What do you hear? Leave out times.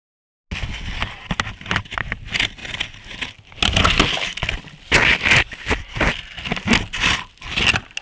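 A Sri Lankan elephant handling a camera trap at close range: irregular scraping, rubbing and knocking of the camera housing, with crackling sounds.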